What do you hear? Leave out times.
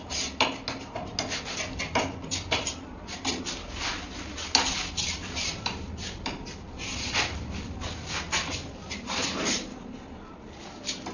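Metal putty knife scraping and clicking against a ceramic tile as it mixes a dark stone adhesive paste, in quick irregular strokes.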